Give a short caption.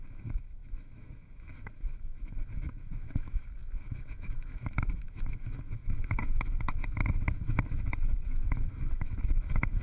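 Mountain bike riding fast down a rocky, gravelly trail: the bike rattles and clatters in quick, irregular clicks as the tyres hit stones, over a steady rumble of wind on the microphone.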